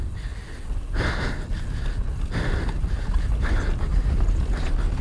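Wind buffeting an action camera's microphone as a mountain bike descends a dirt trail at speed, over a steady low rumble from the tyres and bike. A few short rushes of noise come about every second and a half.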